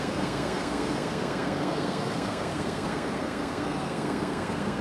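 Steady, even rushing noise of city street traffic.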